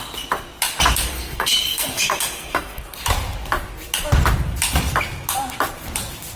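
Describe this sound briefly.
Table tennis rally: the celluloid ball clicks sharply off the rackets and the table in a quick, irregular series, with a few heavier low thuds.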